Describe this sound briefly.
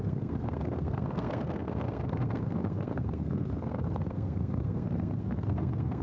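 Wind rushing over the microphone of a moving motorcycle, with the bike's engine and tyre noise underneath.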